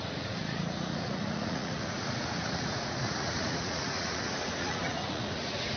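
Steady rushing noise of floodwater and road traffic on a flooded city street.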